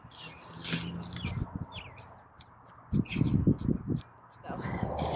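Wooden stake being pushed down through a straw bale: dry straw crackling and rustling in many short bursts.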